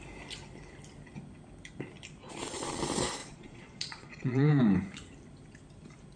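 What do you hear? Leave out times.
Hot Shin Ramyun instant noodles slurped through the lips in about six separate long slurps, with soft chewing sounds between.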